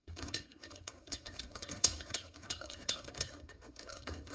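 Dense, irregular scratching and ticking of a pencil tip worked around inside a mounting hole of a cast-iron bench clamp base, tracing the hole onto the wood, with the pencil knocking against the metal rim. The loudest click comes about two seconds in.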